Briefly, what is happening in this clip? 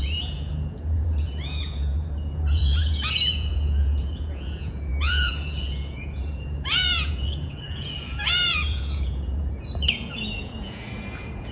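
Wild birds calling in the treetops.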